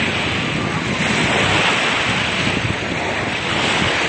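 Small river waves lapping and breaking on a stony shore, a steady wash of water, with wind buffeting the microphone.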